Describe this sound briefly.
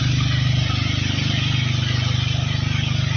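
A steady low engine hum runs throughout.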